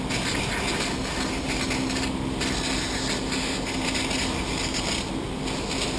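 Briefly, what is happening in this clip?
Aerosol degreaser hissing out through its straw nozzle into a brake caliper's cylinder, in several long bursts with short breaks between them.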